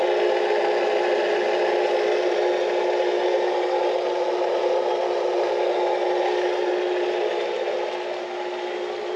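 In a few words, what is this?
pool pump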